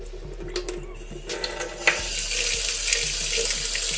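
Tap water running into a sink, coming on about a second in, after a few light clicks and knocks, with a sharp knock soon after.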